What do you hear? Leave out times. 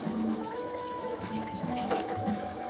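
Rustling and a few light clicks as a thermostat probe's wire is pulled down through a hole in a pellet grill's sheet metal.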